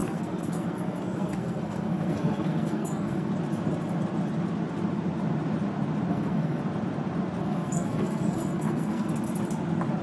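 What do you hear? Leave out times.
German Shorthaired Pointer and Weimaraner puppies play-wrestling: continuous low play growling with scuffling, and collar tags jingling now and then.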